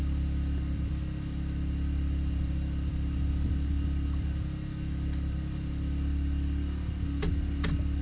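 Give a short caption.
Portable generator running with a steady low engine hum.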